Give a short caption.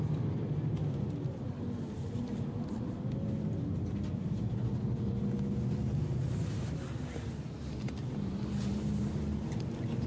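Diesel engine and road noise heard inside a highway coach bus cabin, running steadily, with the engine note shifting in pitch a few times as the bus changes speed.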